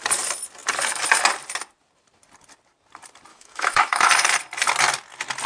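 A heap of worn Victorian pennies tipped from a cloth bag into a shallow wooden drawer, jingling and clinking. It comes in two spells with a pause of about a second between them, and the second spell has a few sharper knocks.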